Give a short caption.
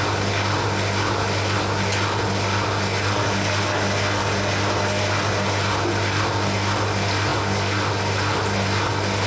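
Arçelik 5900E (Bauknecht-built) front-loading washing machine running with its drum turning, a single wet bath towel inside, during an unbalance test: a steady motor hum with a faint regular pulsing from the turning drum.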